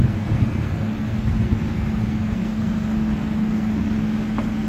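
1994 Ford Ranger's 3.0L V6 idling through stainless headers and a dual-chamber muffler: a steady low exhaust rumble with a constant hum over it.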